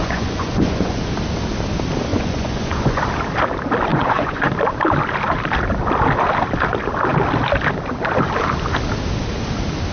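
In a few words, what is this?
water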